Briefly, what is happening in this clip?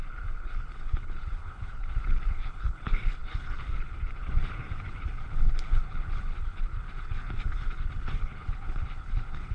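Downhill mountain bike rolling fast down a dirt and gravel trail, with wind buffeting the microphone, tyre noise and frequent knocks and rattles from the bike over the rough ground. A steady high whirr runs under it.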